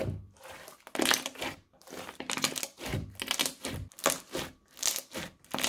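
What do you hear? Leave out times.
Thick crunchy slime being kneaded, squeezed and stretched by hand, giving dense runs of sharp crackles and pops.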